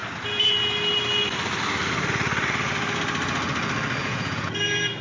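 Road traffic with vehicles passing, and a vehicle horn sounding for about a second near the start and again briefly near the end.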